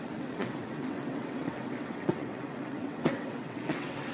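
Railway carriage wheels running on the rails with a steady rumble and four sharp clicks over rail joints at uneven spacing, the loudest a little over three seconds in. A faint high hiss cuts off about two seconds in.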